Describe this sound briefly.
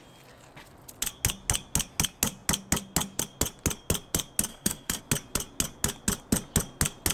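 A hand-held seasoning shaker being shaken hard over a whole pig.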